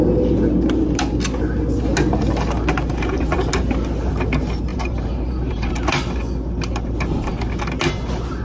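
Scattered plastic clicks and knocks from a laser printer drum unit being handled and taken apart by hand, with two sharper clicks in the second half.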